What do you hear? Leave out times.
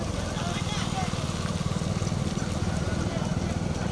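A pack of motorcycles running close together, their engines a steady hum under a crowd of men shouting.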